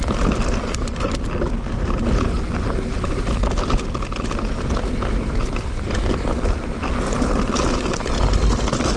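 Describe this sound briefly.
Mountain bike descending a dirt trail at speed: wind buffeting the microphone, with tyre noise and the rattle and clatter of the bike over the rough ground.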